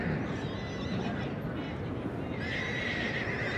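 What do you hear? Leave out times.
Horses whinnying several times over steady crowd chatter.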